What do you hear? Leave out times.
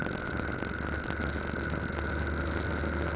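Yamaha Lagenda 115Z's single-cylinder four-stroke engine running steadily at cruising speed, mixed with wind and road noise on an onboard camera.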